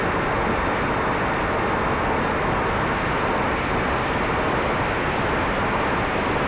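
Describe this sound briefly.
Wind rushing over the onboard camera of a Ritewing Mini Drak FPV flying wing in flight, a loud steady rush with the electric motor and propeller humming faintly underneath.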